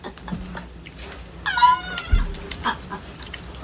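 Foil candy wrapper crinkling in scattered small clicks as a chocolate is unwrapped, with one short high-pitched call a little under two seconds in.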